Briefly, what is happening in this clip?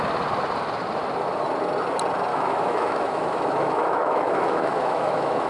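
AAV7 amphibious assault vehicles' diesel engines and tracks running as the vehicles drive up out of the sea and along a sand beach: a loud, steady mechanical noise.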